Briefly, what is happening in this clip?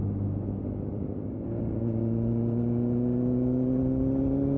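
Kawasaki Z800 inline-four through its Akrapovic exhaust, heard from on the bike. It runs at a steady cruise.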